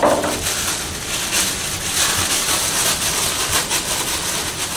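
Thin clear plastic glove full of expanding foam crinkling and rustling as it is squeezed and handled, in irregular small crackles.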